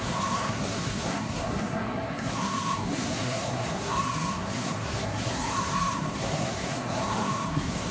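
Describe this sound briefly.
KASU laser cutter's gantry and laser head moving as it cuts printed fabric. Its drive motors whine in short tones that step and break off over and over as the head traces the cut paths, over a steady rush of air.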